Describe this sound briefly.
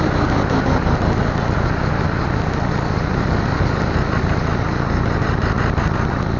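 Steady rumble of road traffic and engine noise.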